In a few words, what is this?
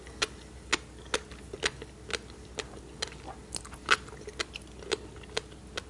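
chewing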